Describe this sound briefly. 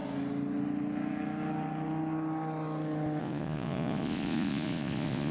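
Supercharged Infiniti G35's V6 engine, fitted with a Vortech supercharger, running under load on a road course.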